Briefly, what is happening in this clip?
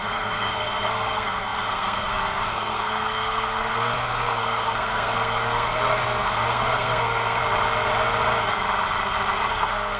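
Quanum Nova quadcopter's electric motors and propellers in flight, heard from the camera mounted on the drone: a steady hum made of several tones that shift up and down in pitch as the throttle changes, over a rush of propeller wash.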